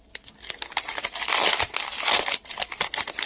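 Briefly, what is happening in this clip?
Small plastic packets of glitter, beads and sequins handled and emptied into a glass baking dish: two noisy stretches of rustling and pouring.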